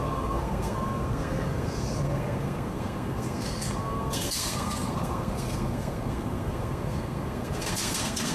Köln, Maastrichter Str., backyard balcony - neue maas 14, midnight
24.04.2009 00:00 night ambience: radio, kitchen noise, midnight news
Köln, Deutschland, 24 April